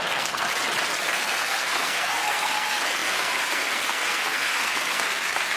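Studio audience applauding, a dense steady clapping at a level as loud as the surrounding speech.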